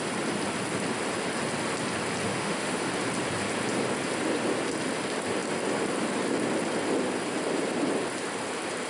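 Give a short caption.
Steady rain falling on a grass lawn and wet ground, a dense, even rush of drops.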